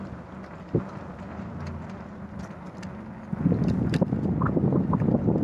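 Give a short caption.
Wind buffeting a phone's microphone on a moving bike.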